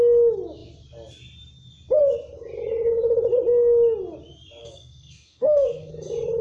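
Barbary dove (puter) cooing in long drawn-out phrases about every three and a half seconds. Each phrase opens on a sharp higher note, holds a long wavering coo and drops away at the end. This is the long-cadence coo (irama panjang) that keepers prize. Small birds chirp faintly in the background.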